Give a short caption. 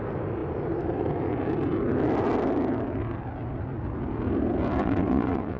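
Loud jet noise from an F-22 Raptor's twin Pratt & Whitney F119 turbofans as it flies past.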